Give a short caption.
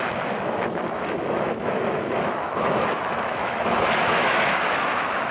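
Airflow from a paraglider flight buffeting the microphone of a selfie-stick camera. It is loud and rumbling.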